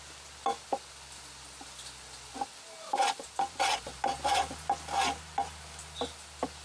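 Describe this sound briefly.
Hand plane pushed along a wooden board, its blade shaving the wood in short, irregular scraping strokes. A low steady hum runs underneath.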